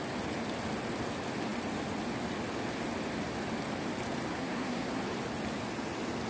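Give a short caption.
Heavy rain pouring steadily onto a muddy path, puddles and plants: a dense, even hiss that does not let up.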